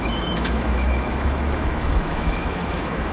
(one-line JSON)
{"title": "Nossa Senhora do Pópulo, Portugal - Átrio EP2, ESAD.CR", "date": "2014-03-03 18:40:00", "description": "An out door place form ESAD.CR, neer of forest. Mostly used by students and teachers", "latitude": "39.39", "longitude": "-9.14", "timezone": "Europe/Lisbon"}